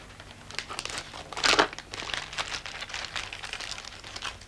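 Paper being handled, rustling and crinkling in a run of short rustles, the loudest a little under two seconds in.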